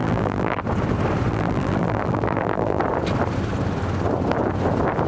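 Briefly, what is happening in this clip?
Strong wind buffeting the microphone steadily, with a few scattered knocks from an ice chisel striking the ice at the edge of a fishing hole.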